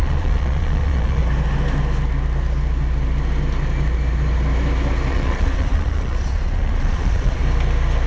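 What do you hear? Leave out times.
Twin Cummins QSC 600 hp marine diesel engines driving Hamilton water-jet pumps, running with a steady, even low drone.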